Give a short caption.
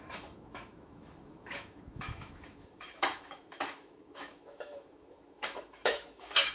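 Metal clinks and clanks of a miter saw blade change, as the blade and hex wrench are handled against the saw's arbor and guard.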